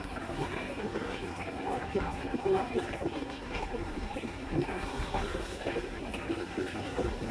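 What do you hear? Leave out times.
Koi sucking and slurping at the water surface as they feed from a hand, with continuous irregular splashing and gurgling of the pond water.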